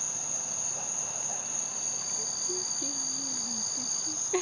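Evening insect chorus of crickets, a steady high-pitched trill that holds unbroken throughout. A faint voice comes in about three seconds in, and there is a short knock near the end.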